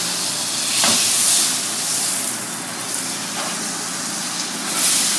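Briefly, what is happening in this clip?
Butter and sliced vegetables sizzling in a cast-iron wok over a gas flame as they are stirred.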